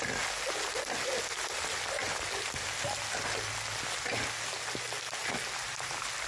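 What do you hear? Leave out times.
A shovel digging into stony soil.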